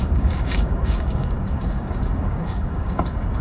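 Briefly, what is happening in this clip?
Chef's knife cutting through a half head of garlic and knocking against a plastic cutting board.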